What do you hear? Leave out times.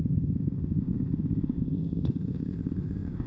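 2014 Suzuki RM-Z450's fuel-injected single-cylinder four-stroke engine idling steadily.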